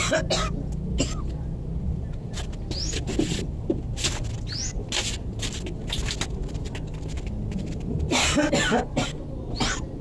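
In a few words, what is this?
cough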